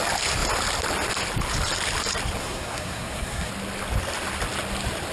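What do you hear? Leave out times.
Wind on the microphone over small waves lapping in shallow seawater, with light splashing as a hand-held sea bass is released into the water.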